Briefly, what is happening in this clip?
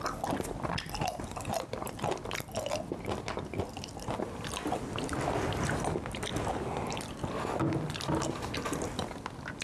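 Chewing popping-candy chocolate right at a clip-on microphone: steady wet chewing with many quick crunches and crackling clicks, packed close together.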